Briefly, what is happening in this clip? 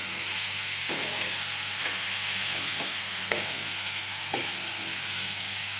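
Soaked chana dal frying in a little oil in a metal kadhai: a steady sizzle.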